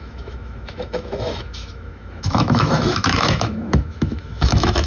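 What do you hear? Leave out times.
Chicken eggs being handled and set down by hand.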